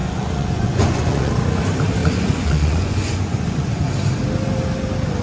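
Small motorcycle engine running at low speed as it rides along a street, a steady low rumble with wind buffeting the microphone. A single sharp knock about half a second in.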